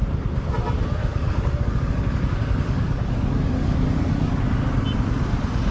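Royal Enfield Classic 350's single-cylinder engine running at low speed in town traffic, with the engines of cars and scooters around it.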